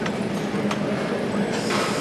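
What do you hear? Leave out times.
Factory assembly-hall ambience.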